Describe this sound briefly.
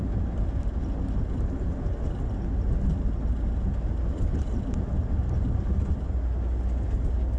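Steady low rumble of tyre, road and engine noise heard inside a moving car's cabin.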